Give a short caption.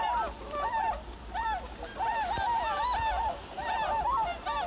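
A large flock of wild swans calling, many overlapping calls at once without a break.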